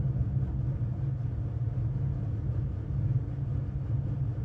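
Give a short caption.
Steady low hum, unbroken and without speech.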